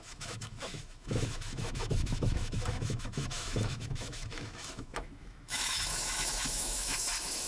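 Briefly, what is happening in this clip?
Fiberglass lawn tractor hood being hand-sanded with 80-grit sandpaper in quick scratchy strokes.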